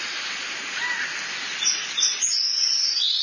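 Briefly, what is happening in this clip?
Several wild birds chirping and calling in short notes over a steady background hiss.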